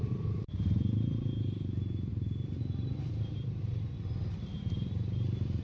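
KTM Duke 200's single-cylinder four-stroke engine running steadily while the motorcycle is ridden. The sound cuts out for a split second just under a second in.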